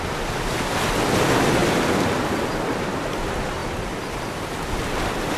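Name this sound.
ocean waves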